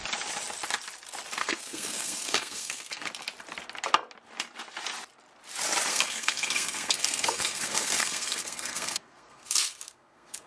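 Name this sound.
cereal pouring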